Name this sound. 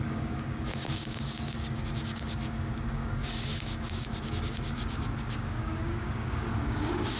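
cordless ratchet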